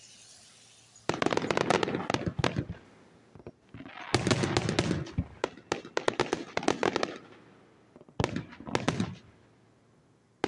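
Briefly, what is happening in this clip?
Fireworks display.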